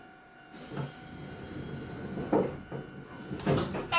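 Several dull knocks and thumps, about four spread over the few seconds, aboard an electric commuter train standing at a station platform, with a hiss coming in a little before the first second.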